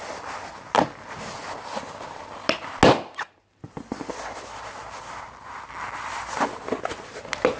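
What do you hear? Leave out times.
Small latex balloons squeezed and rubbed in the hands, popping one after another with loud sharp bangs, about six in all, with softer rubbing and stretching of the rubber between pops.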